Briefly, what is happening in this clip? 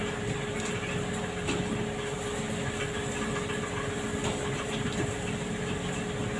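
A skipjack pole-and-line fishing vessel's engine drones steadily with a constant hum, over the rush of sea water along the hull.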